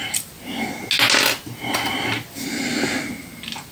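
Small plastic parts clicking and rattling as a connector is pressed into an old Nokia phone's plastic housing: a quick cluster of sharp clicks about a second in, with a few lighter taps before and near the end.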